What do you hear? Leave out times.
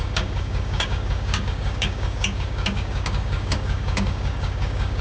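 Old Massey Ferguson backhoe's engine running steadily.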